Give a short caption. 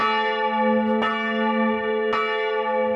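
Two swinging bronze church bells, of about 450 kg and 380 kg, rung by hand ropes in a steady two-bell peal.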